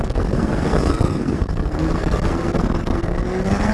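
Polaris SKS 700 snowmobile's two-stroke twin engine running steadily under way along a trail, with the engine pitch rising in the last second or so as it picks up speed.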